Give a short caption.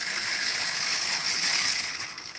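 Model train running along the layout track, its motor and wheels whirring and rattling and getting louder as it nears.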